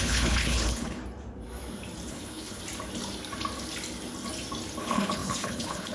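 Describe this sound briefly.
Kitchen tap running into a stainless steel sink while raw salt-cured beef is rinsed under it by hand, water splashing off the meat.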